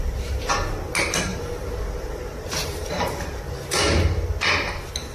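Adjustable spanner on a brass fitting on copper pipe as it is tightened up: a series of sharp metal clicks and knocks, the loudest about three and a half seconds in.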